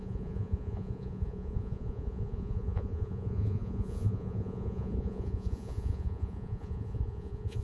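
Steady low rumble of a car's engine and road noise heard from inside the cabin as the car creeps along in slow traffic, with a faint steady hum over it.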